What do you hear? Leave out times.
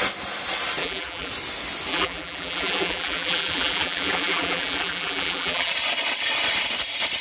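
Air carbon arc gouging on the steel of an excavator bucket.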